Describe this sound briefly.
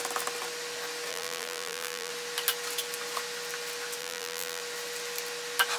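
Leather and lining being handled and worked by hand on a wooden workbench: scattered light taps, clicks and rubs over a steady hiss with a constant hum.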